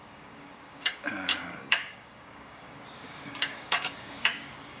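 Hand tools clinking and tapping on metal: about five sharp clicks and knocks, one ringing briefly, while a Teflon-taped radiator fitting is tightened by hand.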